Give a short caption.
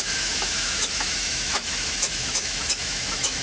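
NOHAB MZ diesel-electric locomotive's engine, heard in the cab, running hard.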